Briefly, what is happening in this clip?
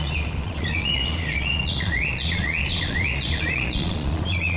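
Songbirds singing over a low traffic rumble.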